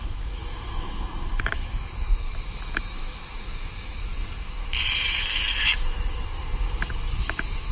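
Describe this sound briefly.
Longboard's urethane wheels rolling fast over asphalt, with wind rushing over the microphone.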